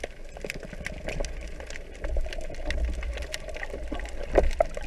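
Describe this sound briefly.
Underwater sound picked up through a speargun-mounted camera's housing.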